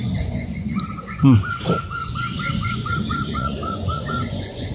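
A bird calling a quick run of short, identical notes, about four a second, for some three seconds, while another bird repeats fainter, higher notes throughout. About one and a half seconds in, a brief loud sound drops sharply in pitch, the loudest thing here.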